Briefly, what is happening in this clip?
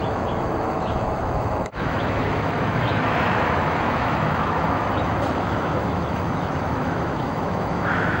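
Outdoor ambience: a steady background hiss with scattered faint bird chirps.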